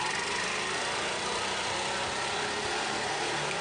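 Auto-rickshaw (keke) engine running steadily, a loud, even, hissy noise that holds level throughout.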